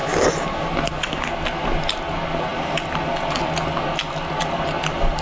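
Close-up eating sounds: biting into and chewing a soft, saucy deboned pig's trotter, with wet squishy bites and smacking clicks scattered every second or so, over a steady low hum.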